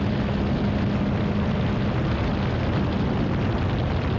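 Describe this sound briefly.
Rally side-by-side's engine running hard at speed, heard from inside the open cab over steady gravel and wind noise. Its pitch dips and climbs again a few times as the driver lifts off and gets back on the throttle.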